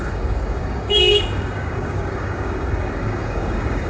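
A short, high vehicle-horn toot about a second in, over a steady low rumble.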